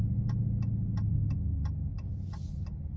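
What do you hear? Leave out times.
Cabin sound of a 2022 Dodge Challenger R/T's 5.7-litre HEMI V8 breathing through Dynomax Race Bullet resonators in place of the stock mufflers, with the factory resonators deleted: a deep rumble easing off slightly as the car slows.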